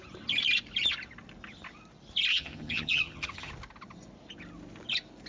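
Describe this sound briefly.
A flock of budgerigars chirping and chattering, many short high calls overlapping in irregular bursts, with a few louder outbursts.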